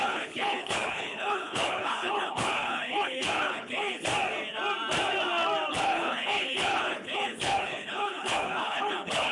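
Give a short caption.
A crowd of bare-chested men doing matam.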